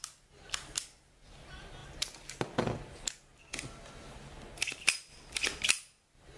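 Sharp metallic clicks and clacks from a Ruger SR22 .22 pistol's slide being racked back by hand and let snap forward, several times over, after reassembly.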